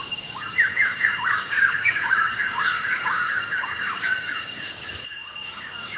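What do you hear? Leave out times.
Outdoor countryside ambience: birds chirping in quick repeated notes, over a steady high insect drone.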